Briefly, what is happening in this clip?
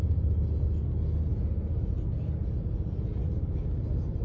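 Shuttle bus driving through city streets, heard from inside the passenger cabin: a steady low rumble of engine and road noise.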